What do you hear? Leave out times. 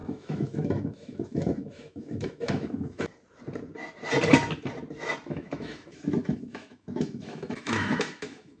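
Steel bar clamps being slid and tightened on a glue-up of oak boards: irregular clicks, knocks and rubbing of the metal clamp heads on the bars and wood.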